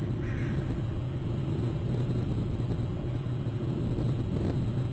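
Steady low rumble of outdoor background noise on a nest camera's microphone, with a faint bird call about half a second in.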